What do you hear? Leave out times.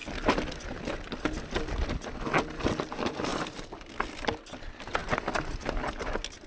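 Electric mountain bike ridden over rocky trail: tyres on rock and the frame, chain and suspension clattering in quick irregular knocks.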